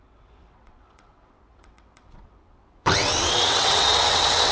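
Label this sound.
router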